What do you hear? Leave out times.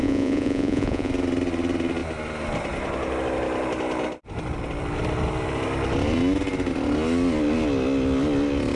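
Small two-stroke dirt bike engine revving up and down repeatedly as it is ridden, its pitch climbing and dropping with the throttle.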